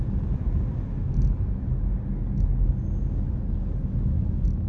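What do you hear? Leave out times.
Car driving on a town street: steady engine and tyre noise on the road.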